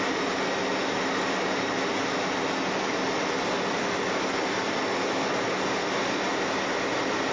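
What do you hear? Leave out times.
Stationary R62A subway train humming steadily at an underground platform.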